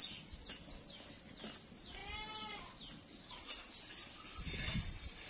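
Steady high-pitched insect chirring, with one short, wavering animal call about two seconds in.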